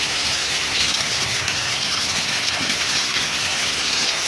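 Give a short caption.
Heavy rain pouring down in a dense, steady hiss.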